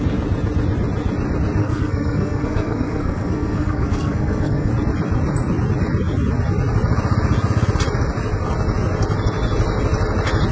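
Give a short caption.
Royal Enfield Bullet's single-cylinder engine running steadily as the motorcycle rides across a suspension bridge's metal deck, with a few light clicks.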